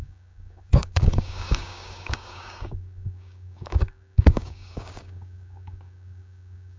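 A cat jumping down from a desk: a sharp knock, then a heavier thump about half a second in as it lands, followed by rustling and a few smaller knocks. A second cluster of knocks and rustling comes around four seconds in as the cat comes up against the camera, over a faint steady electrical hum.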